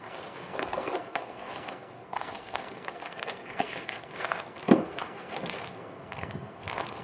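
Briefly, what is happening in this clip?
Brown paper wrapping and a plastic bag crinkling and rustling as they are unwrapped by hand.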